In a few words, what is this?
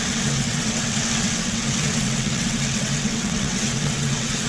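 outboard motor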